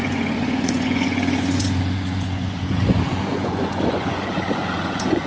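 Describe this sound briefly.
Car engines running with traffic noise, a steady low drone.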